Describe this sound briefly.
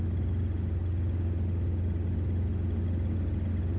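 Robinson R22 helicopter in steady forward flight: the constant drone of its piston engine and rotors, dominated by a strong low hum that does not change.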